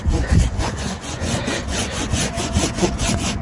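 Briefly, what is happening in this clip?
A folding hand saw cutting through a dead, snow-covered log in quick, steady back-and-forth strokes. A few sharper knocks stand out now and then.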